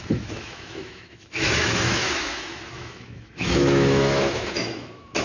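A power tool running in two bursts of a second and a half to two seconds each; the second burst has a motor whine in it.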